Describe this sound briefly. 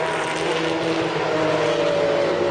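Group C sports-prototype race cars at racing speed, their engine notes rising and falling steadily through the gears.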